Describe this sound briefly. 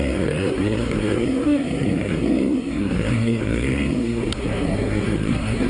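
An enduro dirt bike's engine running on-board under load, its revs rising and falling with the throttle over rough ground, with occasional knocks and rattles from the bike.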